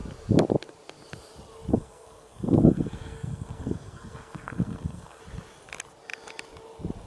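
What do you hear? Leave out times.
Strong wind buffeting the camera microphone in gusts, with short rumbling blasts.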